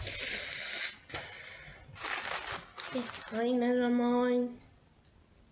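A person breathing noisily through the nose, in several short sniffing or blowing breaths, with sinus congestion. Near the end comes one steady hummed 'mmm' of about a second.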